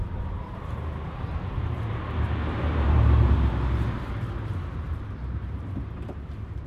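A car passing by, its noise swelling to a peak about three seconds in and then fading away, over a steady low rumble.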